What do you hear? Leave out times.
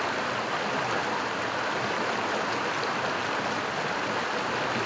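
A creek running full, with a steady rush of water spilling over small drops.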